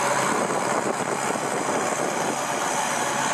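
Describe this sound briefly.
Kubota M6240SUH tractor's diesel engine running through a new aftermarket loud exhaust pipe: a steady drone.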